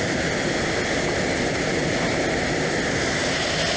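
Steady rushing of a fast, turbulent river.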